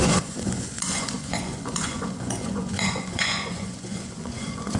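Metal spatula stirring boiled black chickpeas and grated coconut in a nonstick kadai: a soft scraping, broken by several light knocks of the spatula against the pan.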